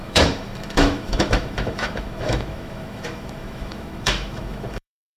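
The back side panel of a Deepcool Matrexx 50 PC case being fitted onto the case: a series of sharp knocks and rattles, the loudest about half a second in. The sound cuts off suddenly near the end.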